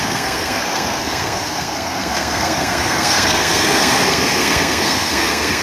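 Small sea waves breaking and washing up onto a sandy beach: a steady surf hiss that swells a little about halfway through as foam runs up the shore.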